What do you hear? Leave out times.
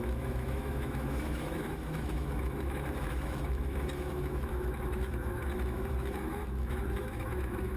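XY 1100R 4x4 buggy's engine running hard under racing load, loud and deep, its pitch wavering up and down with the throttle.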